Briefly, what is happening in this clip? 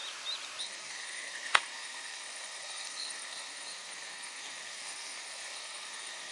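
Steady outdoor background hiss with small birds chirping now and then.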